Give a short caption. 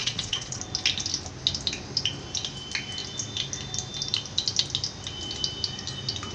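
Hot oil sizzling and crackling in a steel kadhai as a dried red chilli and whole seeds fry in it, with a steel ladle clinking and scraping against the pan.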